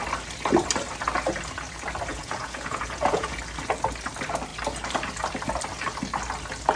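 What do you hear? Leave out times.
Battered sandwiches deep-frying in a pan of hot oil, sizzling and crackling steadily, with scattered sharp clicks from metal tongs lifting them out.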